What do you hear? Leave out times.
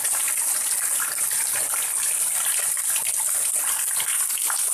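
Heavy rain falling on flooded ground, the drops splashing into standing water: a steady rushing hiss dotted with countless small splashes.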